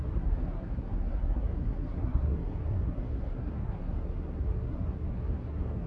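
Wind rumbling on the microphone over steady outdoor background noise, a low, irregularly wavering rumble with no distinct events.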